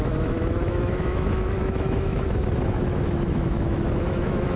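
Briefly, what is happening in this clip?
23 hp go-kart engine running hard through a lap, its pitch falling and rising as it slows for corners and accelerates out.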